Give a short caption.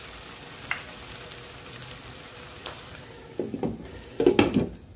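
Stir-fried noodles and vegetables sizzling in a wok.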